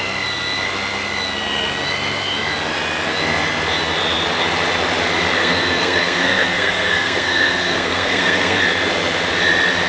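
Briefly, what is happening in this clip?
Electric motors and propellers of a small hobby tricopter whining at high speed as it flies low carrying a toy figure as a load.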